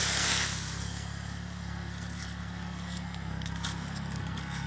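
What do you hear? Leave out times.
A tractor engine runs steadily while its forestry winch drags a beech log over dry leaves, with a hissing, crackling rustle of the log sliding through the leaf litter.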